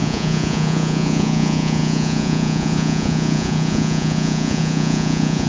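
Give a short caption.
Snowblower engine running steadily, a continuous drone.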